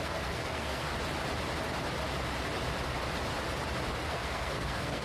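Steady hurricane rain: an even hiss with a low rumble beneath it.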